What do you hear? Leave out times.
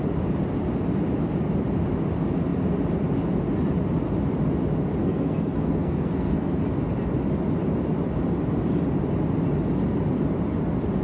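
Steady low rumble of an airliner's engines and rushing air heard inside the cabin in cruising flight.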